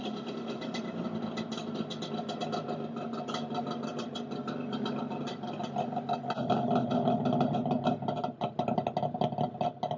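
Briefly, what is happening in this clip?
Yamaha Banshee 350's twin-cylinder two-stroke engine running through aftermarket silencers.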